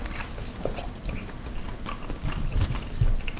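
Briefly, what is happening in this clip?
Close-up noodle slurping and chewing of instant ramyeon noodles.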